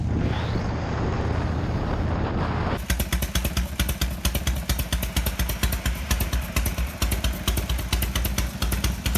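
1976 Harley-Davidson Electra Glide Shovelhead V-twin running at road speed with wind rush, then, after a cut about two and a half seconds in, the same bike idling at a standstill with a rapid, pulsing exhaust beat.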